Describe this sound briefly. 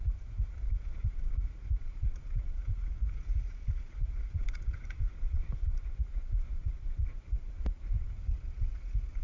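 Specialized mountain bike riding fast down a rough dirt singletrack. Bumps and vibration from the trail come through the camera mount as a continuous low rumble and thudding. A few sharp clicks or knocks from the bike sound over the rumble.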